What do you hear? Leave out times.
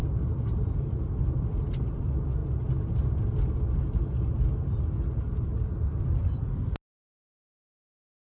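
Steady low rumble of road and engine noise inside a moving vehicle's cabin at highway speed.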